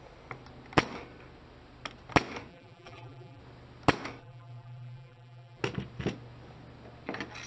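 Pneumatic air stapler driving three staples into a wooden board: three sharp shots, about a second and a half apart.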